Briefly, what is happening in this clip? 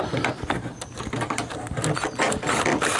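Cordless drill with a nut-driver bit turning the worm screw of a stainless hose clamp, tightening the band around a trolling motor shaft: a fast, ratcheting clicking, in runs with short pauses.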